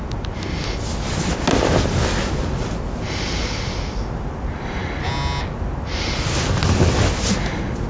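A person's soft breathing against a quiet room, in a few breathy bursts, with a sharp click about one and a half seconds in.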